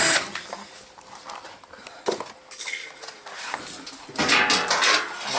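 Cordless drill-driver running briefly as it backs a screw out of a washing machine's rear panel. A single knock follows about two seconds in, then a run of knocks and rattles near the end as the panel is taken off.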